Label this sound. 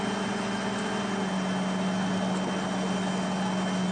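truck engine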